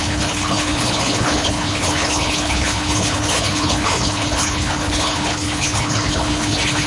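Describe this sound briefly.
Aquarium water bubbling and running steadily, with a steady low hum under it and a few small ticks.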